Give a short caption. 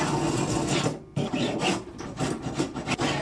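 Hand spokeshave cutting along a wenge and maple guitar neck in repeated rasping strokes, with short pauses between runs of strokes. Wenge tends to splinter and the maple is dicey under the blade, which makes the work frustrating.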